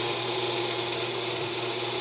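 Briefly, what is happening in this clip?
Grizzly G0602 lathe spindle spinning up with a short rising whine.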